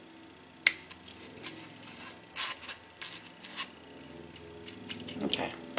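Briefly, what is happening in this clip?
Silicone spatula scraping and pushing dry ingredients through a wire mesh sifter, with irregular sharp clicks and taps of the sifter against the bowl. The scraping and clicking come in clusters.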